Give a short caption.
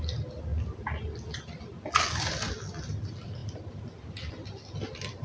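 Kachori being bitten and chewed.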